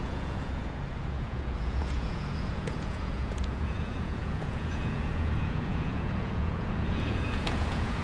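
Steady distant city traffic noise: a low, even hum of road traffic.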